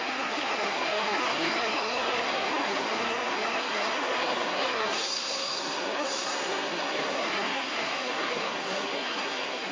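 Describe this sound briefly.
Taiwan Railway diesel-electric locomotive hauling two electric locomotives and a caboose, passing close by on curved track: engine and wheel noise.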